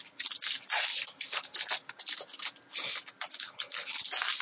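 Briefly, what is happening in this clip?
Foil wrapper of a hockey card pack being torn open and crinkled in the hands: a run of irregular, crackling rustles.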